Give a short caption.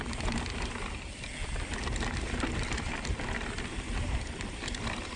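Mountain bike rolling down a rocky trail: a fast, continuous ratcheting of the rear freehub while coasting, with the bike rattling over stones and wind rumbling on the camera.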